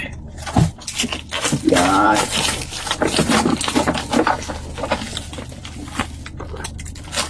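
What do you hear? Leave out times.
Cardboard box and bubble-wrapped plastic parcel being handled and pulled apart: irregular rustling, crinkling and light knocks throughout.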